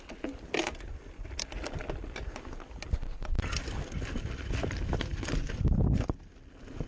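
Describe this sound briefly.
Commencal META AM V4 mountain bike ridden fast over rocks and loose stones: tyres crunching and the bike rattling with many sharp clicks and knocks, over a low rumble of wind buffeting the on-board microphone.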